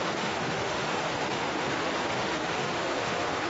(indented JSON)
{
  "title": "Feldberg, Feldsee - up the stream",
  "date": "2014-09-10 10:48:00",
  "description": "walking up the hill, following intricate stream, spread onto many smaller veins. finally approaching a place where the water is really gushing.",
  "latitude": "47.87",
  "longitude": "8.03",
  "altitude": "1175",
  "timezone": "Europe/Berlin"
}